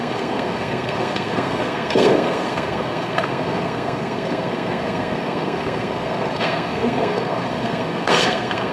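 A pan of tteokbokki simmering on a portable gas stove, a steady bubbling hiss, broken by two sharp knocks, about two seconds in and again about eight seconds in.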